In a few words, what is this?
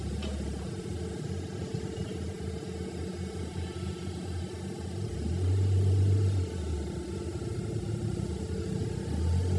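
excavator engine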